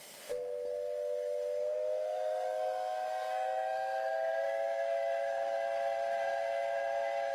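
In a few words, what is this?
steam whistle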